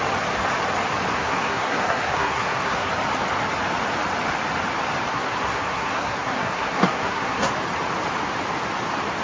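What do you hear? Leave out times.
Steady rain falling, a dense even hiss.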